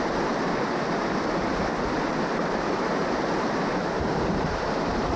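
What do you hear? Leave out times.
Steady rush of river water flowing.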